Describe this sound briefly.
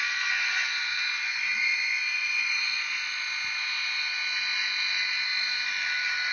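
Havells electric shaver running with its head held against the skin of the neck, a steady high-pitched whine.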